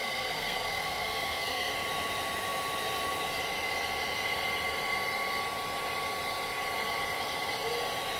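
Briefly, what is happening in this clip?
A handheld hair dryer running steadily: a rushing blast of air with a high motor whine.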